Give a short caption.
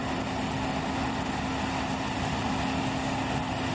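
New Holland CSX 7050 combine harvester running steadily under load while cutting and threshing grain: a constant, loud engine and machinery drone with a steady hum.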